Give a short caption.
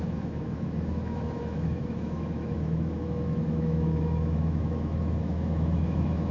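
Bobcat S770 skid-steer loader's diesel engine running steadily as it works with hay bales.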